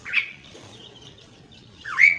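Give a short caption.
Asian pied starling (jalak suren) calling.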